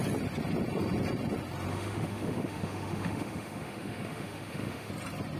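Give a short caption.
Diesel engines of a Mahindra 585 DI tractor and a JCB backhoe loader running steadily together while the backhoe works.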